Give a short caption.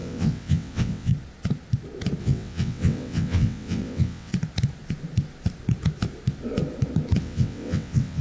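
Fingertips coated with the sticky paste of a yōkai kemuri toy being pressed together and pulled apart right at a binaural dummy-head microphone.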